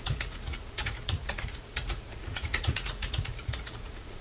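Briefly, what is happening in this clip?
Typing on a computer keyboard: keystrokes clicking in quick, irregular runs.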